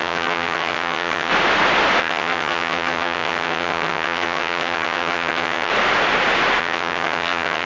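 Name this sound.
river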